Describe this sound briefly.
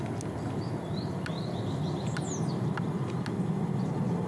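Twin-engine jet airliner climbing out after takeoff.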